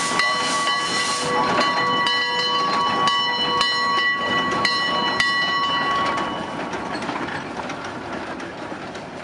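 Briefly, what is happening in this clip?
Heisler geared steam locomotive pulling out: steam hissing from the engine.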